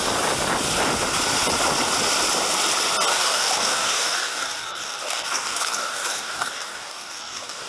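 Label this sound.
water slide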